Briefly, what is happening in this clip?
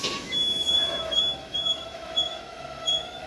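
Freight train of tank wagons passing, its wheels rumbling on the rails.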